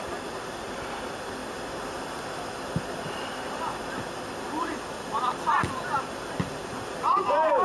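Steady rushing background noise with three sharp knocks of a football being kicked in the second half, and players shouting in the distance near the end.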